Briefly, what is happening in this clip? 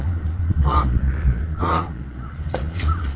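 Pygmy goat kids bleating.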